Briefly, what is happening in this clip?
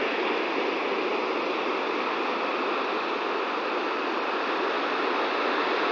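Ocean surf breaking and washing up the beach, a steady, even rush of water noise.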